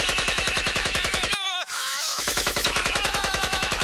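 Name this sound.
machine gun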